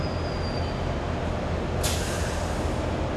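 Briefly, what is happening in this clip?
Kawasaki-built Hong Kong Light Rail car running along the track, heard from inside the trailer car: a steady low rumble.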